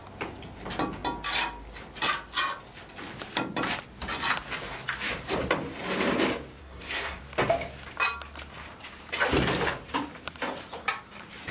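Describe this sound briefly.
Steel mason's trowel tapping and scraping on clay bricks and lime-cement mortar: an irregular run of sharp clinks, knocks and short scrapes.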